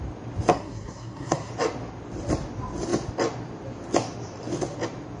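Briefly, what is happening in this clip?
Kitchen knife chopping onion on a plastic cutting board.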